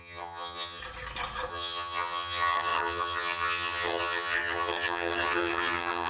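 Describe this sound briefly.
Rust dissolver pouring from a plastic jug into a rusty steel fuel tank through its filler neck, filling the tank to soak out the rust.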